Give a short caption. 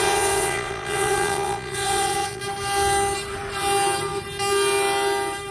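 CNC router spindle whining at a steady pitch while its bit clears a pocket in a wooden door panel.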